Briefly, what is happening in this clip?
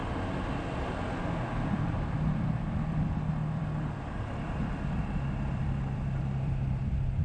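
Yamaha SMax's 155 cc single-cylinder scooter engine running under way, with a steady rush of wind and road noise. Its hum holds a steady pitch for stretches and steps down and up a few times as engine speed changes.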